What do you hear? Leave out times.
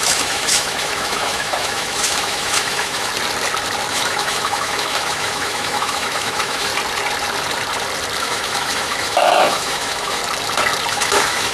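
Chicken, vegetables and rice sizzling faintly in a stainless-steel saucepan while being stirred with a metal spoon. Scattered clinks and scrapes of the spoon against the pan.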